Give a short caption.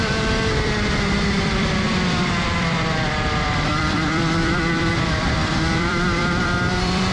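Rotax 125 Junior Max kart's single-cylinder two-stroke engine, heard close from onboard, pulling hard through a lap. The revs climb on the straights and drop back for the corners, over and over.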